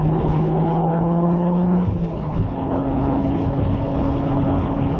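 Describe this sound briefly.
BMW E46 M3's 3.2-litre straight-six, heard from inside the cabin, pulling hard on track.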